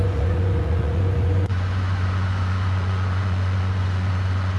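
Underfloor DMF15HZ-G diesel generator engine of a Suhafu 14 passenger car running at a steady speed: a constant low drone mixed with train running noise. Just under two seconds in the sound shifts abruptly and a steady higher tone drops out, while the low drone carries on.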